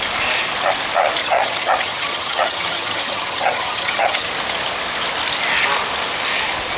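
Greater flamingos calling: about seven short honks in the first half, over a steady hiss.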